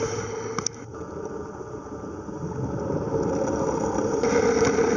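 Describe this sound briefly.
Underwater sound picked up by a diving camera: an irregular, crackly wash of water noise.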